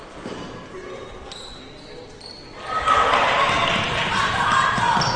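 Basketball bouncing on a hardwood gym floor under spectators' and players' voices in a large, echoing gym. The voices swell louder about two and a half seconds in as play resumes.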